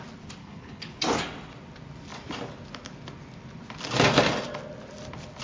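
A rabbit tugging at a woven seagrass hay rack hooked onto his wire cage, rattling the cage twice: a short clatter early on and a louder, longer rattle about three and a half seconds in that leaves the wire ringing briefly. Light clicks and rustles of hay and chewing come between.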